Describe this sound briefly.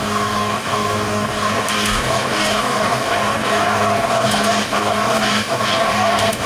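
Steady machine hum with irregular sharp clicks of a computer mouse as lines are selected and deleted in a CAD drawing.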